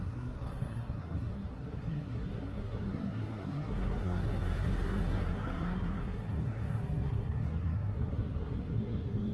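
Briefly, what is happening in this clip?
Steady rumble of road traffic, swelling and easing with passing vehicles.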